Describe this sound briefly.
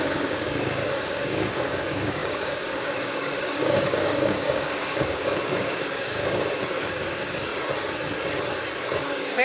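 Electric hand mixer running steadily, its beaters whipping cream cheese in a stainless steel bowl.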